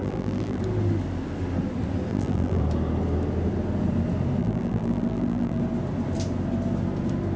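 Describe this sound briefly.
Hino Blue Ribbon city bus engine running under way, heard from inside the passenger cabin, with road noise. The engine note rises.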